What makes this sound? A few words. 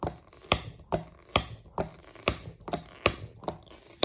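dog chewing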